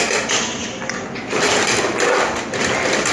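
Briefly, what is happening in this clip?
A cat and a small dog play-fighting on a tile floor: scattered scuffles and light knocks.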